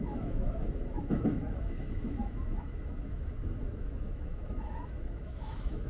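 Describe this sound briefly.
Electric commuter train running on the line, heard from inside the front car.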